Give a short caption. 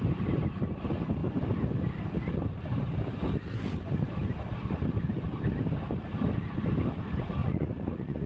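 Steady wind rush and road noise from a motorcycle riding at speed, heavy and low.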